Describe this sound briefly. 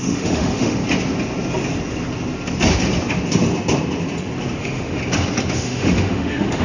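Garbage truck working the street: scattered clanks and knocks over a steady rumble.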